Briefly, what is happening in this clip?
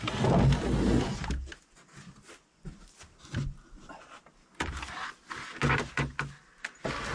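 Plywood and framing lumber being handled.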